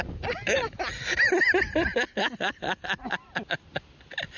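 People's voices, talking and chuckling, with a quick run of laugh-like syllables in the middle.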